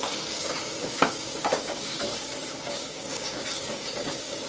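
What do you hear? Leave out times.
Chopped onions and tomatoes with ginger-garlic paste sautéing and sizzling in a non-stick frying pan, stirred with a spatula that scrapes and taps against the pan.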